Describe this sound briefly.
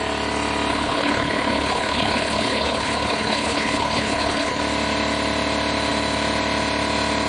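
Craftsman 6-gallon oil-free pancake air compressor running.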